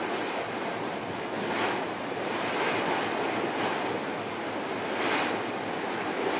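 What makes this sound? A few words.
sea waves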